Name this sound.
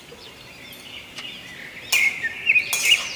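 spatula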